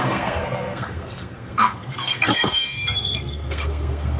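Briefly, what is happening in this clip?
Metal clinks and rattles of tools and engine parts being handled and fitted during motorcycle engine reassembly.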